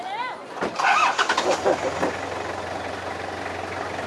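People talking, then a vehicle engine starting about a second in and running on at a steady idle.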